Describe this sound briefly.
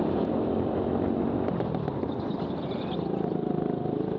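Go-kart engines running at racing speed, heard from on board the kart, their note rising and falling with the throttle. Several short high squeals come through at intervals.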